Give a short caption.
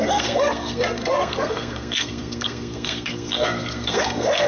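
A black calf suckling milk from a bottle.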